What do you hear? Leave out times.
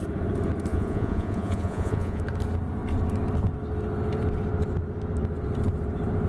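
Cabin noise inside a moving car.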